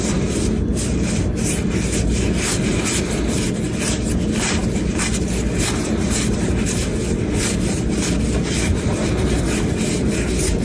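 A stack of 2023 Topps 206 NPB baseball cards being flipped through by hand, one card slid over the next. The sound is soft, irregular swishes of card stock rubbing against card stock, a few a second.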